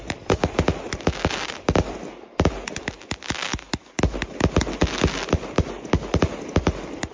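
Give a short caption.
Fireworks going off: a dense run of sharp pops and crackling bangs from aerial shells and rising comets.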